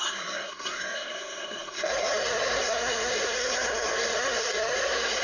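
Small air compressor's electric motor kicking on about one and a half seconds in and then running steadily with a whine, while it supplies the air for an engine converted to run on compressed air. A softer hiss of air comes before it.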